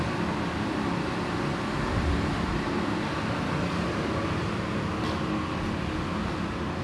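Steady noise of a handheld phone being carried along while walking, with a short hiss near the end.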